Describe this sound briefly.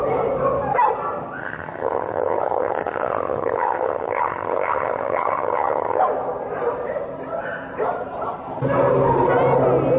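Many shelter dogs in kennel runs barking and yipping over one another without a break.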